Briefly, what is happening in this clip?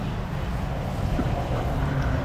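A motor or engine running steadily with a low, even hum, with a few light clicks over it.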